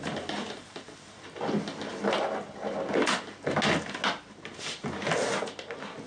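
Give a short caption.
Irregular handling noises in a small room: scattered clicks and knocks with rustling between them, a few sharper knocks standing out, as things are fiddled with by hand.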